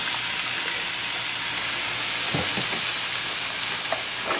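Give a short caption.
Diced onions and sliced carrots sizzling in hot canola oil in a nonstick frying pan, a steady hiss.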